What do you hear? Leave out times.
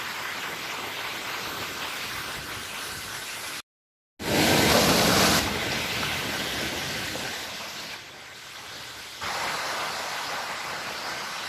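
Giessbach Falls, a mountain-stream waterfall, rushing over rock cascades as a steady, loud hiss of falling water.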